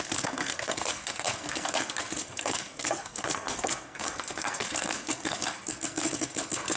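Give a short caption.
Paintball markers firing during a game.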